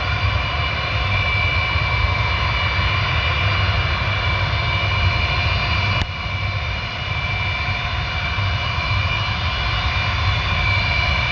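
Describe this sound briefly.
Antonov An-124-100M's four D-18T turbofans running at low power as the freighter taxis: a steady high whine of several tones over a low rumble. It grows gradually louder as the aircraft comes closer.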